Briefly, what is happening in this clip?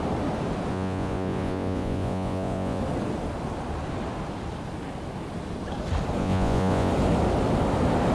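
Ocean surf breaking and washing on a beach, a steady rush of noise with some wind.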